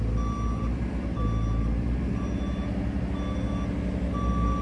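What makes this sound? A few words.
reversing alarm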